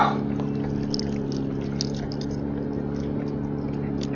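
Water splashing and dripping as a clump of wet lake weed is hauled out of the water by hand. There is one sharper splash just after the start, then scattered drips, over a steady low hum.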